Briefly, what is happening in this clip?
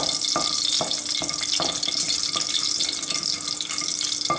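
Mustard seeds frying in hot vegetable oil in a non-stick pan: a steady sizzle with scattered sharp clicks and pops, stirred with a wooden spatula.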